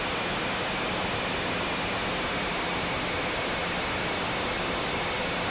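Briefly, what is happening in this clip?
Nine Eagles Galaxy Visitor 3 quadcopter's motors and propellers running in flight, heard through the drone's onboard camera. It is a loud, steady rushing noise with faint whining tones that drift slightly in pitch.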